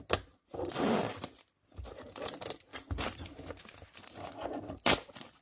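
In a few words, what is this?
plastic film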